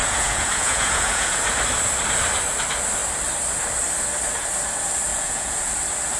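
Freight train's wagons rolling along the track: a steady wheel-and-rail noise that slowly fades as the train moves away.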